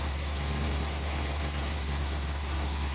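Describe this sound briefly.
Band sawmill machinery running steadily without cutting, a loud, even motor hum.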